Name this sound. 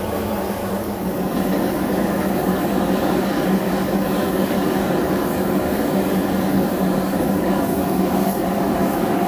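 machine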